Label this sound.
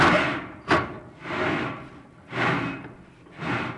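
inspection camera rod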